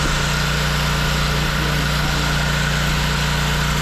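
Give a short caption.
Toro zero-turn mower running steadily with its blades engaged, mulching leaves: a constant engine hum under an even rushing of the cutting deck.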